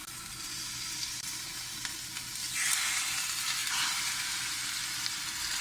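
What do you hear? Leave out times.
Raw seasoned chicken breast strips sizzling in hot vegetable oil in a frying pan as they are pushed in off a plate with a wooden spoon.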